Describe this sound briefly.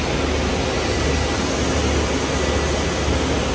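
1999 Rollomatic 600x CNC tool and cutter grinder running a grinding cycle: the wheel spindle turning and coolant spraying from the nozzles onto the wheel and tool, heard as a steady hiss over a steady low hum.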